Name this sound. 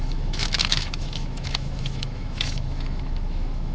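paper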